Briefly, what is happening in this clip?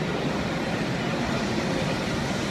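Steady rumble and hiss of a Shinkansen bullet train at a station platform.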